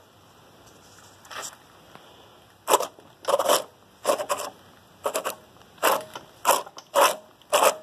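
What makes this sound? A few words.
transmission sprag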